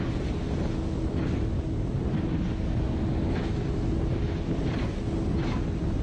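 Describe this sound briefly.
Speedboat running flat out across open-ocean chop: a steady engine tone under a loud rush of wind and water.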